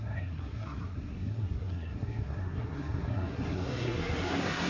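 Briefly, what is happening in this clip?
Ice speedway motorcycles racing at high revs.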